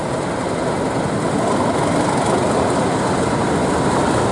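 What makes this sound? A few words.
diesel locomotive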